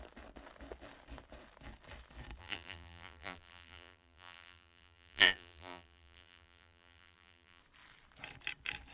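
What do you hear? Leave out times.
Metal knife and fork scraping and clinking on a ceramic plate while cutting a souffle omelette.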